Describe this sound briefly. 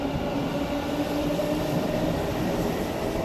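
Hitachi IGBT VVVF inverter and traction motors of a Yokohama Minatomirai Y500 series train whining in several rising tones as it accelerates out of the station. After a cut, a Tokyu 5050 series train with Hitachi IGBT inverters runs along the platform with steady motor and wheel noise and a brief falling whine.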